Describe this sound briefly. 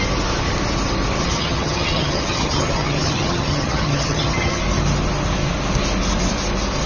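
A thick wax crayon rubbed back and forth on paper in quick colouring strokes.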